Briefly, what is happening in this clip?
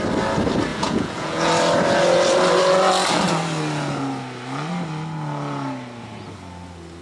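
Opel Corsa slalom car's engine revving hard and lifting off again and again between cones, its pitch climbing and dropping several times.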